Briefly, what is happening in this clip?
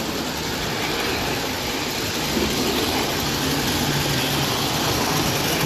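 Freshly overhauled Bing 0 gauge live steam locomotive running with its coaches on tinplate track.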